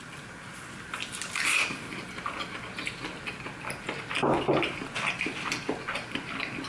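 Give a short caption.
Eating sounds from a deep-fried corn dog: scattered crunchy bites and chewing, with light clicks and clinks of tableware as the battered corn dog on its wooden skewer is dipped into a small glass bowl of sauce.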